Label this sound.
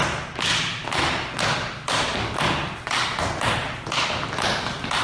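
clapping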